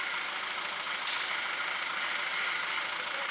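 A boxy off-road 4x4's engine running steadily at low revs, with no change in pitch, as the vehicle crawls through a muddy gully.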